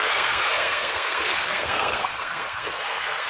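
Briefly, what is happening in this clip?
Small waves washing in at the shoreline.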